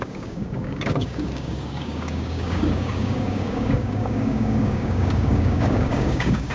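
Pickup truck driving on a gravel road, heard from inside the cab: a steady low rumble of engine and tyres with scattered sharp knocks and rattles.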